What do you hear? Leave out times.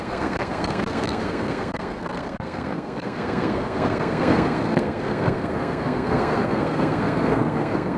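Wind rushing over the microphone of a moving motorcycle, with the bike's engine running underneath.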